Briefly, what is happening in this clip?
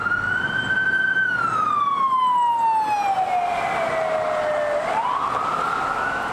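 Emergency vehicle sirens on the road.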